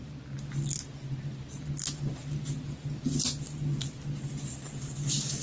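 Hobby knife blade cutting and trimming masking tape on a small metal pencil sharpener: three sharp snicks about a second apart, then a softer run of scratching near the end, over a faint low hum.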